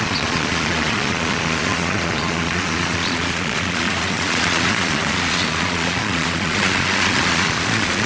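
Steady wind and harbour water noise with a low, even hum underneath.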